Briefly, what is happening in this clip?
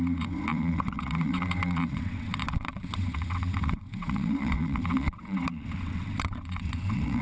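Sea-Doo personal watercraft running at speed over choppy water. Its engine note keeps rising and falling, with water spray and the hull slapping on the waves in sudden knocks.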